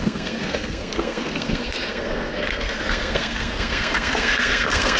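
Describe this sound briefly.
Mountain bike being ridden fast down rocky dirt singletrack: tyres rolling and crunching over dirt and rock, with the bike rattling and knocking over bumps throughout.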